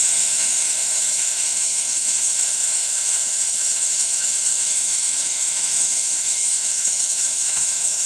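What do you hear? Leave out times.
Steady high hiss from a gas hob.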